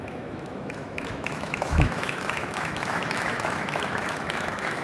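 Audience applauding: scattered claps about a second in swell into steady applause, then thin out near the end. There is a single low thump about two seconds in.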